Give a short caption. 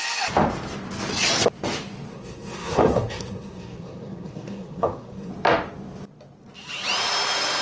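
A power drill running in two short bursts.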